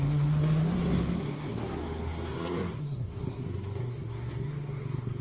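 A motor vehicle engine running close by, its pitch rising a little, then dropping about three seconds in to a lower, steady hum.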